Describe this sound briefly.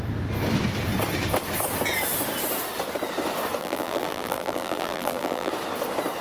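Amtrak passenger train passing at speed.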